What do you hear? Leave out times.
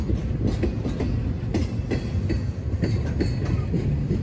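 Norfolk Southern freight train's cars rolling past: a steady rumble of steel wheels on rail, clacking over the rail joints.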